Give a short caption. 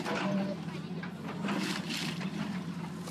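John Deere excavator engine running steadily while its bucket and thumb tear into a wooden building, with repeated crashes of breaking wood and falling debris, about seven in all.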